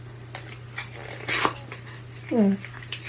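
A quiet room with a steady low hum and a few faint crinkles and clicks as a small candy wrapper is handled. A brief vocal sound comes about two and a half seconds in.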